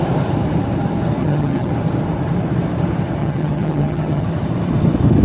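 Steady rushing rumble of a passenger jet taxiing through floodwater, its engine noise mixed with the spray from its wheels.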